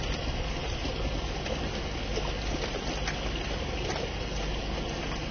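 Steady thunderstorm rain, a constant hiss with scattered sharp ticks of drops, picked up through a webcam's microphone.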